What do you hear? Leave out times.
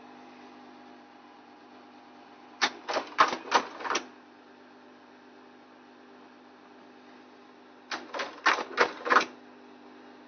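Slide projector changing slides automatically on a microcontroller's trigger.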